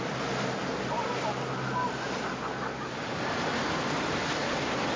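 Steady rush of wind and water wash from boats on the river, with a faint low steady hum that fades out about halfway through and faint distant voices.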